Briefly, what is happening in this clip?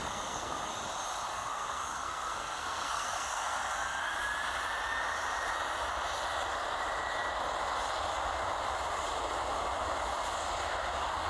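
Boeing 717's two rear-mounted Rolls-Royce BR715 turbofans on the takeoff roll.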